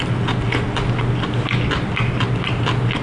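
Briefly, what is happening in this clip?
A person chewing a mouthful of stir-fried fish and noodles close to the microphone.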